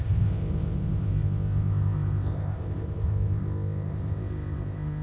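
Haas CNC vertical mill milling a 1018 steel plate under flood coolant: a steady low hum with several steady higher tones from the spindle and cutter over a light hiss of spraying coolant, swelling briefly about three seconds in.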